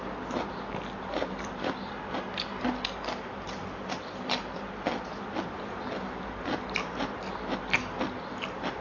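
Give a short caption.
Close-miked chewing and mouth sounds of a man eating mutton curry and rice by hand: a steady run of wet smacks and small clicks throughout.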